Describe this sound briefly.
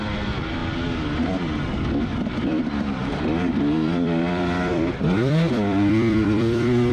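Two-stroke 300 cc dirt bike engine, a 2018 TX300 with a Keihin carburettor, revving up and down repeatedly as it is ridden hard through the gears.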